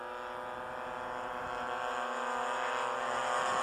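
Several quarter-scale RC warbird models' small two-stroke gasoline engines (26cc, and one 38cc) droning together in a formation fly-by, the overlapping engine notes growing steadily louder.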